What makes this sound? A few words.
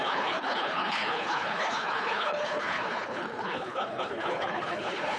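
audience laughter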